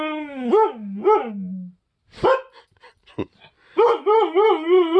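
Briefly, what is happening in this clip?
Husky howling.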